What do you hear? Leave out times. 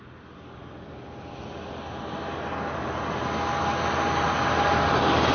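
A vehicle driving past close by.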